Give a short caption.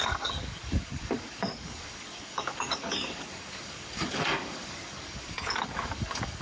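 Bronze castings clinking and knocking against each other and the wooden crate as they are shoved into place by hand.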